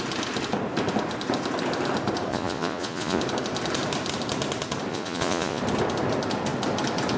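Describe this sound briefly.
Several paintball markers firing rapid, overlapping streams of shots without a break.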